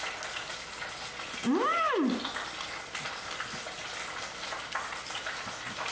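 A single drawn-out voice-like call about one and a half seconds in, rising and then falling in pitch, over a faint steady hiss.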